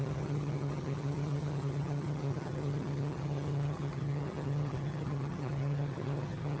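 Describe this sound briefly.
Light twin-engine airplane's engines and propellers running steadily with a low, even drone, heard from inside the cockpit as the plane taxis.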